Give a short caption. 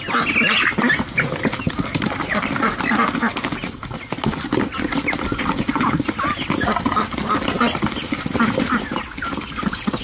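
Domestic fowl calling.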